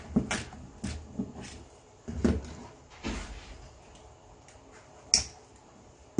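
Stiff poly mesh and ribbon crinkling and rustling in short bursts as a bundle is worked onto a wreath form, then a single sharp snip of wire cutters about five seconds in, followed by a duller knock with more rustling near the end.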